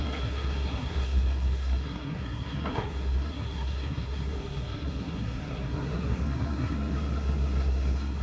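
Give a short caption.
Cat 322C hydraulic excavator's diesel engine running under load while digging and loading dirt into a dump truck, its pitch shifting up and down with the work.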